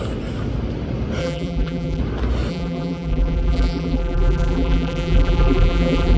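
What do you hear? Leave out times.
A man breathing hard in heavy puffs between burpees.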